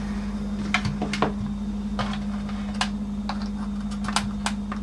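Irregular small plastic clicks and taps, about eight or nine of them, as fingers handle and press at the plastic case of an iPod dock speaker, checking whether a panel is clipped or glued. A steady low hum runs underneath.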